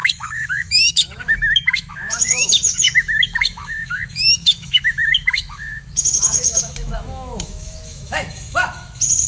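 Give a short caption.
White-rumped shama (black-tailed murai batu) singing in a cage.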